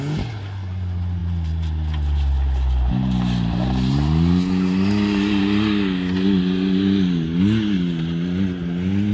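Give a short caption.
2020 Can-Am Maverick X3's turbocharged three-cylinder engine heard through an Assassins full exhaust with quiet core.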